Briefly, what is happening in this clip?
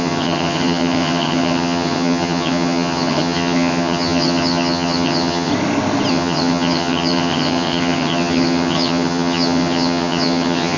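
Wild birds calling in the bush.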